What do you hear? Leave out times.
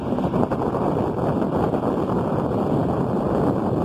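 Steady rush of wind and road noise in a moving car.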